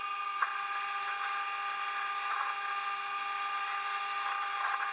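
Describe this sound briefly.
Warco WM180 mini lathe running under a heavy roughing cut in aluminium, a 1 mm depth of cut taking 2 mm off the diameter: a steady motor whine under the hiss of the insert cutting. The cut is too deep to leave a good finish. The cutting sound shifts in character a few times.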